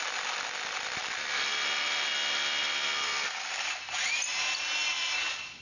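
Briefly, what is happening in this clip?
Power drill driving a Raptr self-tapping masonry screw through a timber batten into a hollow concrete block, the screw cutting its own thread in the concrete.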